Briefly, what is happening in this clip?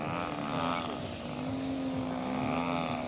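Propeller engines of large-scale radio-controlled model aircraft running steadily as a model Piper Pawnee makes a low pass. Its note sweeps and shifts slightly as it goes by.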